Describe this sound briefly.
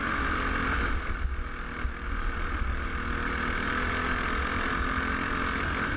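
Single-cylinder four-stroke clone kart engine running hard as the kart laps.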